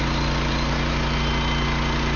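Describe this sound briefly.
Small petrol engine of a Frontier OS27 portable bandsaw mill running steadily.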